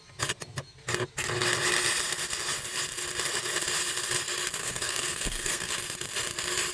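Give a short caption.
Electric arc welding on steel.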